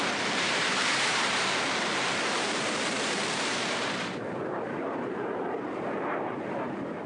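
Kalibr cruise missiles launching from warships: the steady rushing noise of the rocket boosters, which turns duller and lower about four and a half seconds in.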